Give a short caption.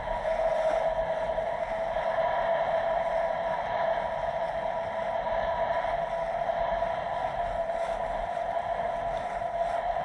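Boat engine running at a steady, slightly wavering pitch, with water rushing past the hull.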